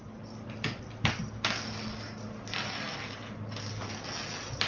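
A small cat toy on a wire tapping and scraping on a wooden floor: a few sharp clicks about a second in and another near the end, with stretches of scraping hiss between them.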